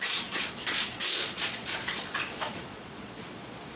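Trigger spray bottle misting water onto a cotton flat sheet: two loud hissing spritzes about a second apart, followed by softer rustling of the sheet as it is held taut.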